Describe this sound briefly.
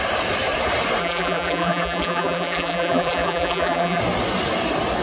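Twin turboprop engines of a de Havilland Canada DHC-6 Twin Otter seaplane running as it taxis on its floats.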